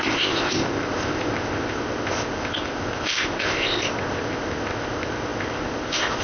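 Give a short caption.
Tarot cards being turned over one at a time and laid down on the deck.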